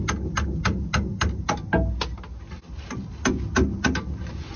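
Ratchet spanner clicking at a steady pace, about three to four clicks a second, over a low rumble, stopping about four seconds in.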